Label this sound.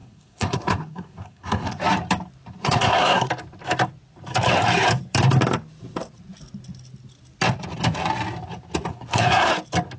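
fingerboard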